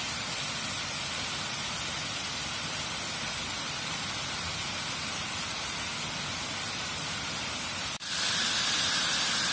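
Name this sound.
stream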